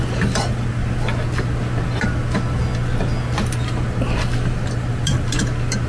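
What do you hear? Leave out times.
Irregular sharp plastic clicks and taps as the plastic housing of a ceiling fan is twisted and fitted into place by hand, over a steady low hum.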